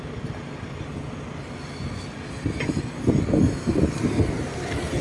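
Heavy truck pulling an empty container trailer, moving off with a steady low rumble; about two and a half seconds in, irregular clattering and knocking from the empty trailer grows louder.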